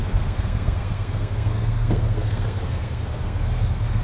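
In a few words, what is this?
truck engine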